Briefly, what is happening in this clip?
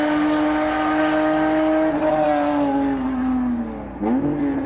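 Honda NSX V6 through a GT Design aftermarket exhaust, driven hard on a race track.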